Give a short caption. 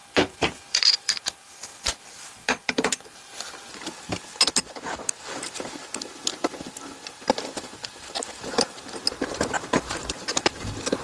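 Socket wrench undoing the rocker-assembly bolts on a 125cc pushrod motorcycle engine's cylinder head: a run of irregular sharp metallic clicks and clinks of the tool on the bolts.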